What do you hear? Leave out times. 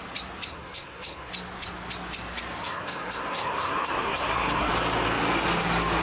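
A vehicle approaching and passing.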